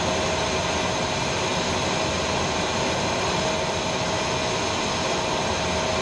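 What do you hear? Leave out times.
Cockpit noise of an Aero L-29 Delfín jet trainer in flight: the single turbojet engine and the rushing airflow make a loud, steady roar with a constant whine.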